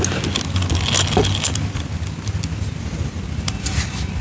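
A restored Miller Falls hand drill being handled and turned over, giving a few light clicks and knocks of its metal parts: three close together just over a second in, then a couple of faint ticks near the end.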